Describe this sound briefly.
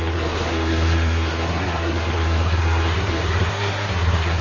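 Ocean surf washing up a sandy beach as a steady rushing noise. A strong, constant low hum lies underneath it.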